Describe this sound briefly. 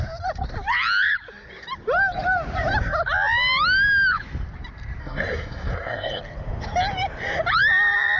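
Two riders screaming on a SlingShot catapult ride, about six long high screams one after another, with wind rumbling on the microphone underneath.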